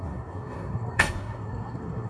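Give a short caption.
Yard clean-up outdoors.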